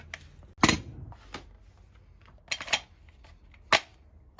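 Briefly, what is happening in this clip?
Light clicks and clatter of a Hilti cordless angle grinder being handled while its cutting disc is changed by hand, over a low steady hum.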